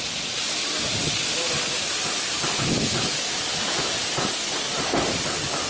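Meat skewers sizzling on a hot flat-top griddle: a steady, loud hiss of fat and juices frying. A brief knock sounds about five seconds in.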